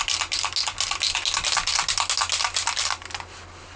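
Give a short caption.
Fast typing on a computer keyboard.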